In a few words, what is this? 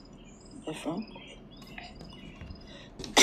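woman's voice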